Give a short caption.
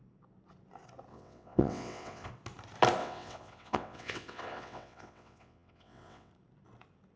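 Paper pages of a large picture book rustling and crackling as the book is handled and set down, with two sharp knocks.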